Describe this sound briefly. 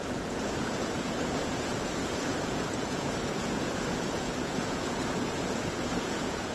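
A fast, rocky river rushing over rapids: a steady, unbroken sound of running white water.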